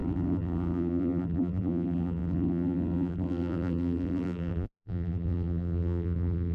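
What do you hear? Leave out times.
KTM adventure motorcycle engine riding an off-road trail, its pitch repeatedly rising and falling as the throttle opens and closes.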